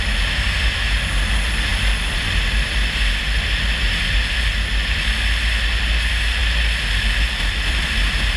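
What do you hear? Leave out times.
A car driving along at steady speed: a constant low rumble with an even hiss of road and wind noise, and no change in pace.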